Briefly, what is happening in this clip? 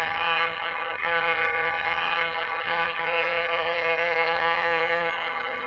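Diesel-style air horn from the sound system of a garden-scale model switcher locomotive.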